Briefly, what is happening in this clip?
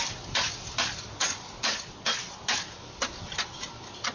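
Screwdriver prying and knocking at the cut seam of a sheet-steel scooter muffler.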